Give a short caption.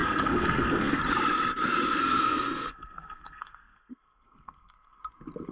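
Scuba diver breathing underwater through a regulator.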